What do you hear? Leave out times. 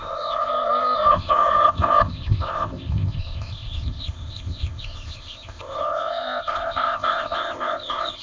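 A flock of chickens clucking.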